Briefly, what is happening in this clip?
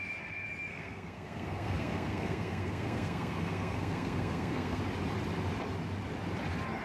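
SUZ 500 track-renewal train working along the track, a steady loud clatter and rumble of its machinery and wheels.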